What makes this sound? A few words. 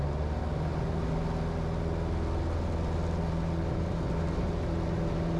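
aircraft engine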